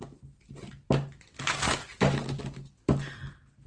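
A deck of oracle cards being shuffled by hand, with three sharp clacks of the cards about a second apart.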